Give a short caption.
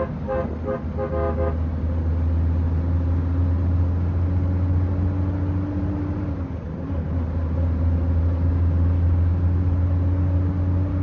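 Heavy truck's diesel engine heard from inside the cab, pulling up the road through the gears: the revs climb slowly and drop at each of several gear changes.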